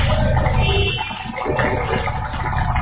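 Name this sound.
simmering dal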